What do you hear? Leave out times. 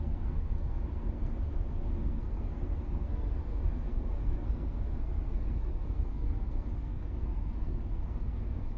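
Scania K320UA bus running along a concrete guided busway: a steady rumble of engine and tyres on the track.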